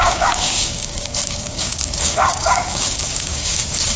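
Burning pile of dead leaves crackling, with many sharp snaps and pops. Two brief double sounds rise over the crackle, one just after the start and one about two and a half seconds in.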